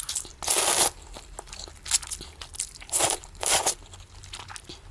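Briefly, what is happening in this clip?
Close-miked eating of spicy rice noodles: a series of loud, short slurps as noodles are sucked in, with wet chewing and crunches from fried toppings between them.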